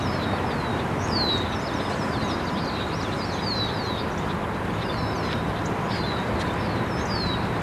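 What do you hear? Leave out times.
Steady rumble of a slow-moving ballast train shoving back along the track, with a songbird chirping over it again and again in short downward-sliding notes.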